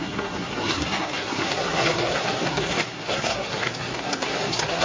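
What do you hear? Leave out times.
Bucket-chain excavator running.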